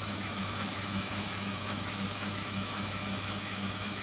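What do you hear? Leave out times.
Bendix BIW 103W front-loading washing machine on a spin-only cycle, its drum spinning up: a high motor whine climbs slowly in pitch over a steady low hum with a regular pulsing from the turning drum.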